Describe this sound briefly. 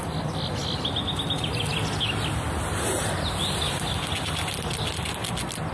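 Small birds chirping in short repeated phrases.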